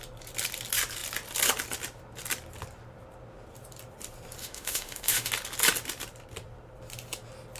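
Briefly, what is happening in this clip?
Trading card packs being handled and opened: foil wrappers crinkling and tearing, with cards shuffled and tapped in many short rustles and clicks.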